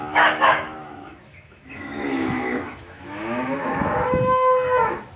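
Young Charolais calf bawling three times in a row, long drawn-out calls, the last one the longest and held on a steady pitch.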